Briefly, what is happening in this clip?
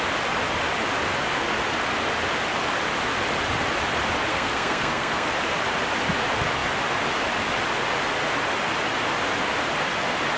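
Steady rushing of water pouring through a canal lock, an even hiss-like wash with no changes.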